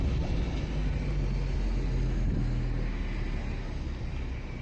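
Pickup truck engine running with road noise, heard from the open cargo bed, growing gradually quieter as the truck eases off.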